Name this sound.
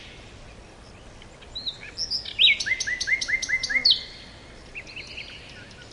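songbird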